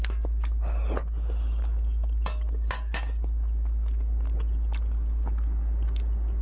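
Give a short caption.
Close-miked eating: chewing and biting with many short, sharp crunchy clicks, over a steady low hum.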